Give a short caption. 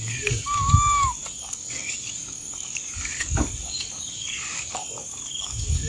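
Young bonnet macaque biting and chewing an apple: faint soft crunches and clicks with a few dull bumps, over a steady high insect drone.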